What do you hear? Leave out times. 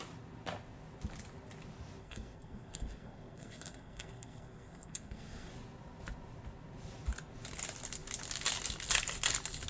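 A foil trading-card pack wrapper (2021 Panini Mosaic NFL) crinkling as it is handled and torn open.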